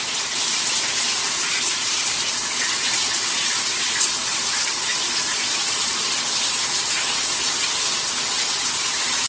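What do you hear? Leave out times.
Instantaneous LPG water heater running with its burner lit and water flowing through it.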